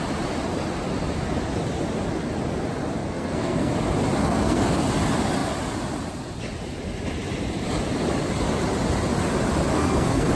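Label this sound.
ocean waves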